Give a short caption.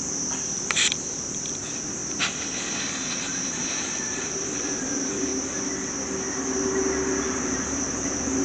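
Steady, high-pitched insect drone running throughout.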